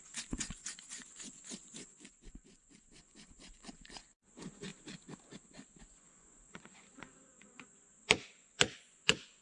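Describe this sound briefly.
A knife scraping scales off a fish on a wooden log in quick repeated strokes.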